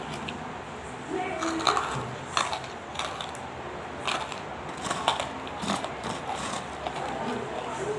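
Hard banslochan (tabasheer) pieces crunching and clicking close to the microphone: a run of irregular sharp cracks starting about two seconds in.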